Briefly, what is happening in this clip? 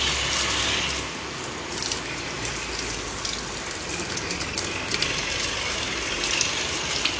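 Kitchen tap running steadily into a stainless steel sink, the stream splashing over a small plastic dishwasher inlet filter held under it to rinse out dirt.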